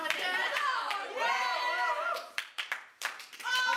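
Several high-pitched voices crying out and wailing with a wavering pitch, then a quick run of sharp smacks about two and a half seconds in, before the crying out starts again near the end.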